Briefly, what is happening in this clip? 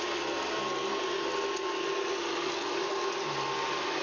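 Hoover Decade 80 upright vacuum cleaner switched on.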